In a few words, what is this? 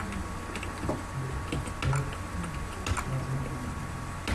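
computer mouse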